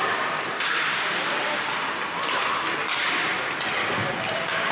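Youth ice hockey in play: skates scraping across the ice and a few sharp knocks of sticks and puck, over a continuous din from the rink.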